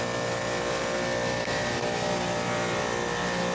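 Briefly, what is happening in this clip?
Carrier WeatherMaker 50TCQD 12.5-ton rooftop heat pump running in its defrost cycle: a steady compressor hum made of several held tones, with a few sharp ticks.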